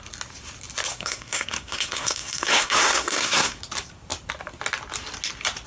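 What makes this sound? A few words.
paper wrapper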